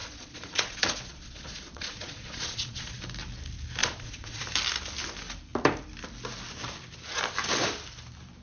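Plastic bubble wrap being slit with a knife and pulled open by hand, crinkling and tearing in irregular bursts with a few sharp clicks.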